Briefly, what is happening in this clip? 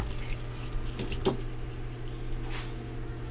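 A CRT TV circuit board being handled.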